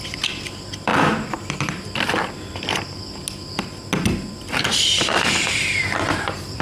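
Large plastic toy building bricks clicking and knocking as they are handled and snapped together, with a scraping rattle of plastic about four and a half seconds in.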